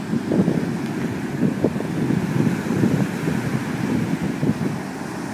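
Ocean surf washing up the beach, a steady rushing wash, with wind buffeting the microphone in irregular gusts.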